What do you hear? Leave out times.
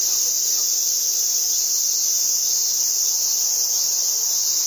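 Chorus of insects shrilling, a loud, unbroken high-pitched drone.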